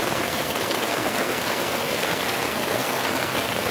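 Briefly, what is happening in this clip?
Heavy rain falling steadily, a dense even hiss of downpour.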